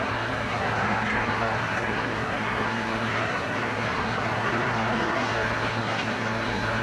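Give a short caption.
Jet engine noise from a Boeing 737-900ER's two CFM56-7B26 turbofans at takeoff power, as the airliner rolls, lifts off and climbs away.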